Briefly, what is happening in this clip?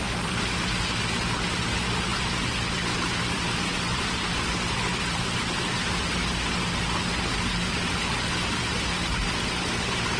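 Small koi-pond waterfall splashing steadily into the pond, with a low steady hum underneath.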